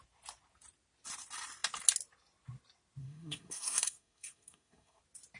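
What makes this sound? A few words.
tortilla chips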